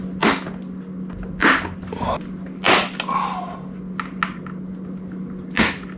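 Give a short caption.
Plastic push-pin rivets being pried and popped out of a Yamaha R1's front fairing liner, with scattered sharp clicks and knocks at irregular intervals over a steady low hum.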